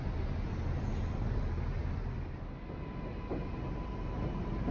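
Rainy city street noise: road traffic running on wet pavement, with a faint steady whine coming in about halfway through.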